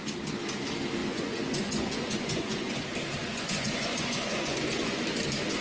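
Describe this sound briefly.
N-scale model train running on track: a low motor hum with rapid clicking from the wheels on the rails.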